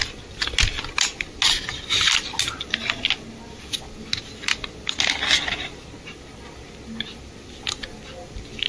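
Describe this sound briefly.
Hard plastic and metal parts of a phone tripod being handled.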